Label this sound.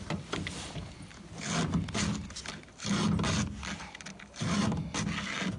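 chainsaw file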